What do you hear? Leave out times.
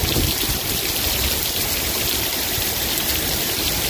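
Steady heavy rain hissing down, with water dripping and splashing off a roof eave.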